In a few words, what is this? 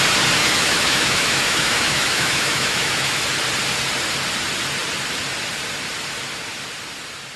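waterfall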